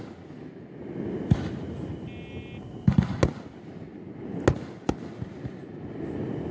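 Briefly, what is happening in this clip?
Aerial firework shells bursting: about eight sharp bangs at irregular intervals.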